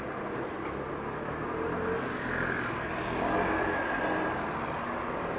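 Steady city street noise with passing traffic, heard from a moving bicycle.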